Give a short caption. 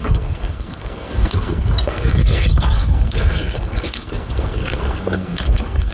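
Eating sounds: hands mixing rice on steel plates, scattered clicks and clinks of steel bowls and cups, and soup being sipped from a bowl, over a low rumble of wind on the microphone.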